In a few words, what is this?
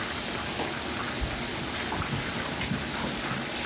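kitchen tap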